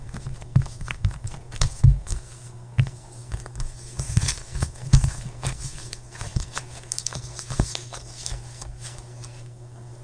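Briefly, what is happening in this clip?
Thick, clay-like slime being kneaded and pressed by hand, giving a run of small crackles, tearing sounds and pops.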